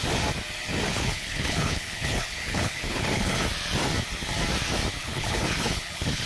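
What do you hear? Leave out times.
Angle grinder with a sanding disc running and sanding a wooden speargun stock to level the wood-dust filler. The grinding comes and goes as the disc is pressed on and eased off the wood.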